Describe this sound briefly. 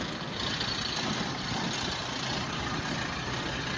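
Pickup trucks driving past one after another on a gravel road: a steady mix of engines running and tyres on the gravel.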